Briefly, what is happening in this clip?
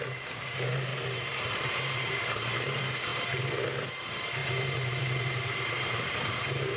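Old electric hand mixer running steadily, its beaters whisking eggs and sugar in a bowl.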